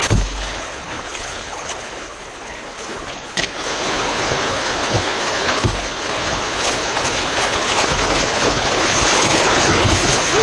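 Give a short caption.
Whitewater rapids on a river running high from a dam release, rushing around a kayak, with irregular splashes and knocks of water and paddle against the hull.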